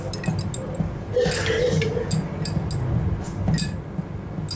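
Light, irregular clicks and clinks as raw onion rings are laid by hand over curry in a ceramic serving bowl.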